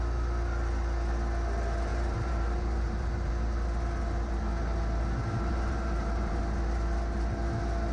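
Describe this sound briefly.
John Deere X585 garden tractor's V-twin engine running steadily under load, while its 54-inch front blade scrapes along the pavement pushing snow.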